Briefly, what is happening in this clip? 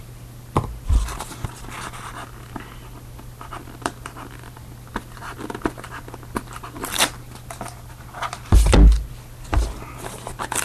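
A Leaf Trinity football card box being opened and its cards handled: scattered scrapes, rustles and clicks.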